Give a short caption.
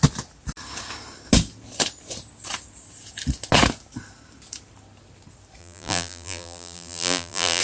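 A hand digging tool striking and prying into soil in irregular knocks, with dry bamboo leaves crackling and rustling as bamboo shoots are dug out.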